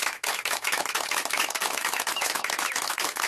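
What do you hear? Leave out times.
A small group applauding by hand, with dense, even clapping throughout.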